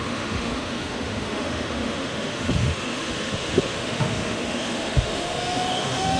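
Eurocopter EC135 trauma helicopter's turbine engine starting up: a steady rushing hiss, with a whine that rises in pitch and grows louder from about halfway through as the engine spools up. A few light knocks are heard alongside.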